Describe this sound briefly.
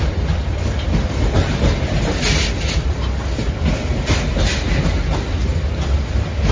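Open gondola freight wagons of a pig-iron train rolling past close by: a steady low rumble with the clickety-clack of wheels over the rail joints.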